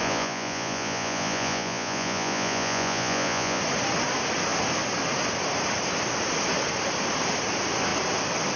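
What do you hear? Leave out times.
Waterfall pouring onto boulders into a pool of churning white water: a steady, unbroken rush of water.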